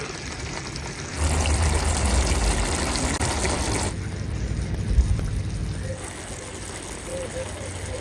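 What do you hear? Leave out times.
Tomato sauce simmering in a deep frying pan on a portable gas stove, while fried eggplant slices go in and are stirred with a wooden spoon.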